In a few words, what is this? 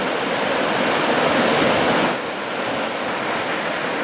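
ocean surf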